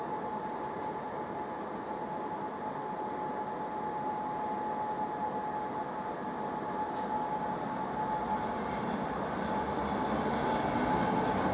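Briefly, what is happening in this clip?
ČD class 460 electric multiple unit approaching along the platform.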